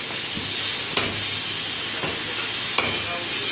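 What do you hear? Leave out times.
Meat cleaver chopping through a rack of mutton ribs on a wooden chopping block.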